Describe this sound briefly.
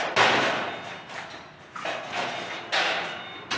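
Light-gauge steel studs and track being banged and knocked into place overhead: an irregular series of about eight sharp metallic bangs with a ringing echo.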